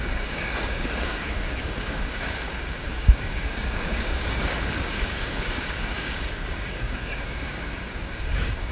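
Whitewater rapids rushing steadily around an inflatable raft, with a single sharp low thump about three seconds in.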